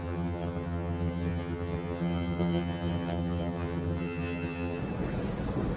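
Steady low rumble of background noise, with a few faint held high tones about a second long, two together around the middle and one more near the end.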